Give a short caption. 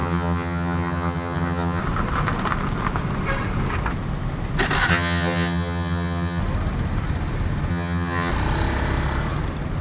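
Intercity coach bus's diesel engine running with a steady low rumble as the bus pulls away slowly.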